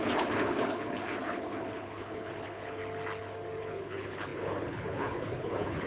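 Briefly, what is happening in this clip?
A P-51 Mustang's Packard-built Merlin V-12 and an F-22 Raptor's jet engines flying past together in formation.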